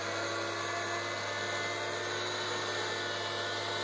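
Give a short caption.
Tractor-powered forage mill grinding dry corn stover, running steadily over the tractor engine's hum.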